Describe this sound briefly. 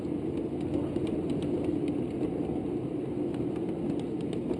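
Ride-on miniature railway train rolling along its track with a steady rumble, overlaid by scattered clicks and rattles from the wheels and cars.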